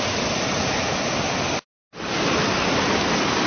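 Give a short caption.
Steady rush of a mountain stream and small waterfall running over stones.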